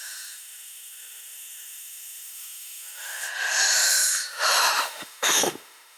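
A person sneezing: two breathy build-up sounds, then one sharp, sudden burst about a second and a half before the end. Before it there is only faint room tone.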